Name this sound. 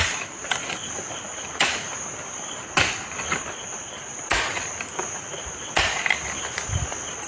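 hoe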